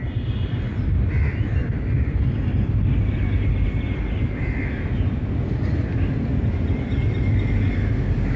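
Crows cawing, a string of short, harsh calls roughly once a second, over a steady low background rumble.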